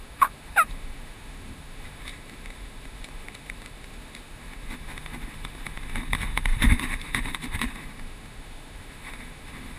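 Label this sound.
turkey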